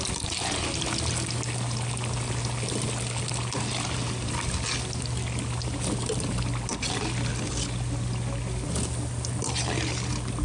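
Potatoes deep-frying in hot oil in a wok: a steady sizzle and crackle of the oil, broken by a handful of sharp metallic clinks as a metal skimmer scoops potatoes out and knocks against the pot.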